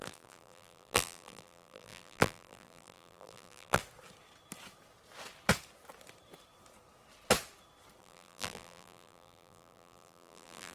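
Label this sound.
strikes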